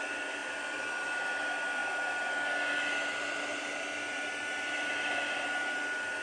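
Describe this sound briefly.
Handheld electric blower running steadily to dry freshly painted work: a constant rush of air with a thin high whine from its motor.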